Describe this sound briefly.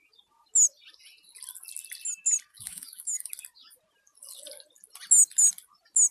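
Small cage birds, canaries and finches, chirping in an aviary: many short, sharp, high chirps, often in quick pairs, scattered throughout.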